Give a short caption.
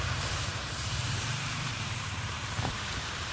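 Uncooked rice grains being poured and stirred on a cloth mat: a steady rustling hiss.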